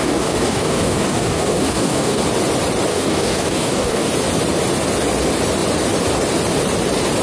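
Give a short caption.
Shallow rocky river rushing over stones in small rapids: a steady, even rush of water.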